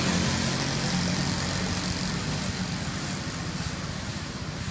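A car's engine humming as it passes close by and fades away, over steady street traffic noise.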